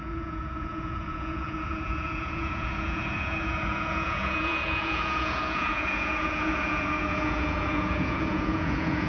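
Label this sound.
freight train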